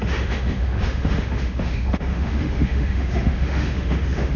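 Heritage passenger train rolling along the track, heard from inside the coach: a steady low rumble with irregular clicks and knocks of the wheels over the rails.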